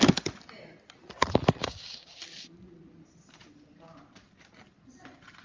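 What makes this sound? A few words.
crinkling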